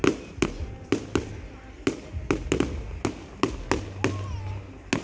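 Fireworks display: a rapid, irregular string of sharp bangs from shells bursting overhead, about three a second.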